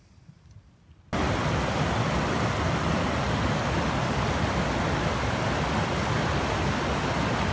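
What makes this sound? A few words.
river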